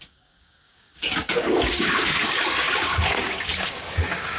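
Toilet flushing: a rush of water starts suddenly about a second in and slowly dies down.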